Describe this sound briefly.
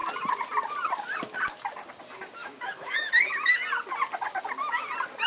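A litter of two-week-old Airedale terrier puppies whimpering and squeaking, with many short high-pitched calls overlapping throughout.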